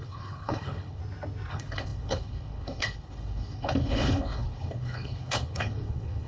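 Scattered light clicks and taps of hands handling the plastic cabinet and front-panel buttons of a CRT television, over a low steady hum, with a brief rustle about three and a half seconds in.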